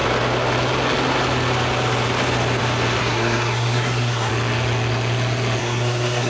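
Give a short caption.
Ford tractor's diesel engine held at high, steady revs under heavy load, dragging a weight-transfer sledge in a tractor pull.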